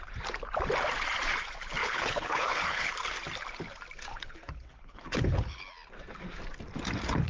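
Shallow water splashing and sloshing around a wading diver and his plastic float boat, with two heavy thumps a couple of seconds apart near the end.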